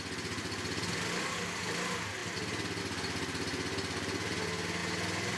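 Small 49cc four-stroke moped scooter engine idling steadily, now running after a non-starter was given fresh fuel, a clean spark plug and a cleaned carburettor.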